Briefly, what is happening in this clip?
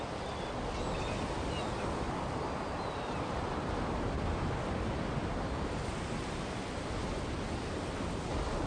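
Steady rushing of surf breaking on a shore, mixed with wind, swelling and easing slowly.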